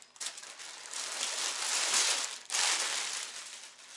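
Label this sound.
plastic bag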